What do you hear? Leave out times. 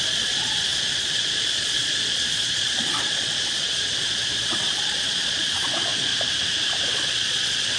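Insects keep up a steady high drone.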